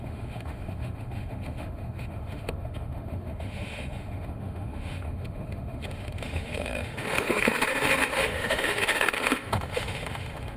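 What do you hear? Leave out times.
Boat motor running steadily at low speed, a low hum throughout.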